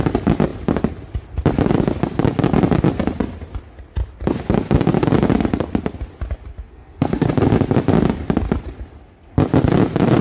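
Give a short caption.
Daytime aerial fireworks shells bursting overhead.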